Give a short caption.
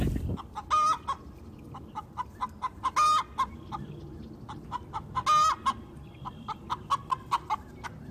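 Chickens clucking: many short, repeated clucks.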